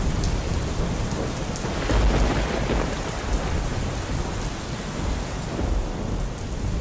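Heavy rain pouring down with thunder rumbling through it, the loudest roll about one and a half to two and a half seconds in.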